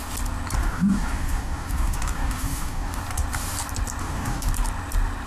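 Scattered, irregular computer keyboard keystrokes, a comma typed here and there into a database query, over a steady low electrical hum.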